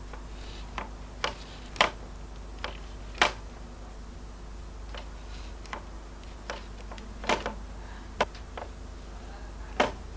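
Metal palette knife tapping and dabbing paint onto a canvas: a dozen or so sharp, irregularly spaced clicks, over a low steady hum.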